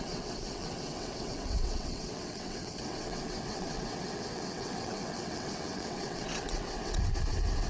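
A steady rushing hiss, with wind buffeting the microphone in low rumbling gusts briefly about two seconds in and again from about seven seconds in, and a few light clicks near the end.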